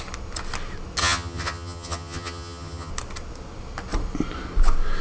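Trading cards being handled and slid into a plastic penny sleeve: soft, irregular clicks and rustles of card stock and plastic, with a dull knock near the end.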